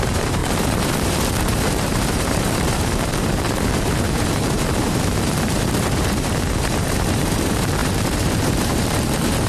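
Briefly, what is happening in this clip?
A 1973 Triumph Tiger's parallel-twin engine runs steadily at cruising speed, mixed with the rush of wind over the microphone. The level holds even, with no gear changes or revving.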